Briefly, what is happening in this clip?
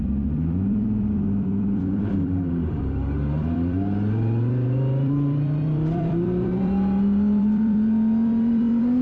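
Twin-turbocharged 8.4-litre V10 of a 2014 Dodge Viper, heard from inside the cabin during a full-throttle run.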